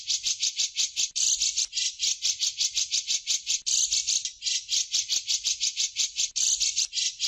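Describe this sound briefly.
Insect buzzing in a fast, even, continuous pulsing trill, high-pitched and loud.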